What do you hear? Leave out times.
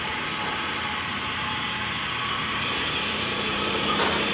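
Bandsaw blade tensioning rolls running steadily as the blade is rolled through to put tension into it.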